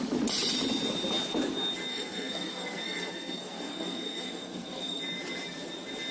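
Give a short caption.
Spiral paper tube machine running.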